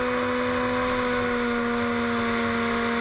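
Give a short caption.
The electric motor and pusher propeller of a HobbyKing Bixler RC glider, heard from a camera on board, running with a steady whine over wind rush.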